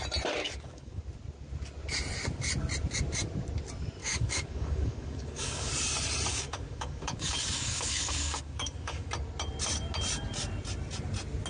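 Aerosol lubricant spray hissing in two short bursts through its straw onto a truck's steering-knuckle kingpin, with a run of quick clicks before and after.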